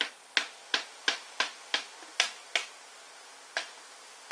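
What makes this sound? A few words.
clicks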